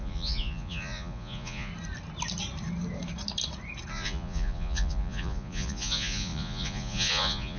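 A dog chewing a piece of chicken: irregular wet smacks and crunching clicks from its mouth, louder a couple of times near the end.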